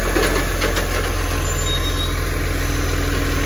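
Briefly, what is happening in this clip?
Superior Pak side-loading garbage truck's engine running close by, with scattered knocks and clanks.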